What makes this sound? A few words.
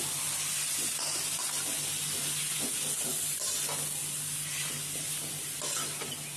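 frying meat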